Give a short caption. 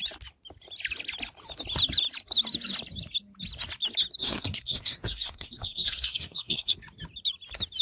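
A brood of young chicks peeping, many short high cheeps overlapping almost without a break, with brief lulls now and then.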